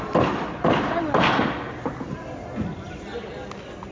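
Four sharp bangs about half a second apart, each trailing off in a short echo, followed by faint voices.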